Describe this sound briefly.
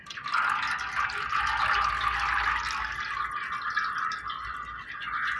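Used oil draining from the truck in thin streams into a tub half full of oil.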